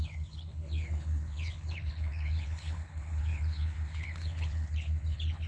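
Birds chirping over and over, short falling chirps several times a second, over a steady low hum.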